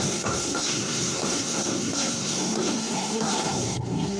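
Chopped shallots sizzling in hot oil in a metal kadai, stirred with a perforated metal ladle that scrapes the pan in repeated strokes. The sizzle drops away suddenly near the end.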